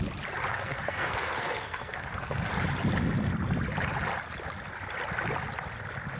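Small waves washing onto the shore of a reservoir: a steady hiss of water that swells and eases every couple of seconds, over a low rumble.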